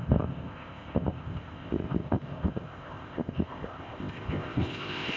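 Road and engine noise from riding in a moving vehicle, with wind buffeting the microphone in irregular low thumps. The noise swells about four and a half seconds in as a motorcycle comes up alongside.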